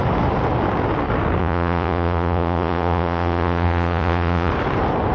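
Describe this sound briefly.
Steady rush of airflow over the microphone during paraglider flight.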